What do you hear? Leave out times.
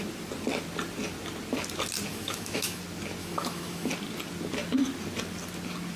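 Close mouth sounds of someone chewing raw vegetables, with scattered faint crunches and small clicks.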